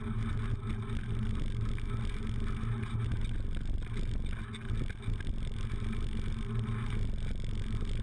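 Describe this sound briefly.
Steady loud rumble and rattle of a bicycle rolling over cobblestones, carried straight into a camera mounted on the bike's front.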